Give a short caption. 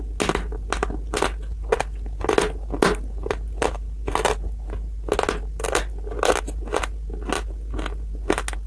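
Close-up bites and chewing of a chunk of dry Turkestan clay.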